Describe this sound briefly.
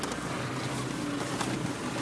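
Four-wheel-drive vehicle's engine running steadily at low revs as it crawls over a rutted dirt track.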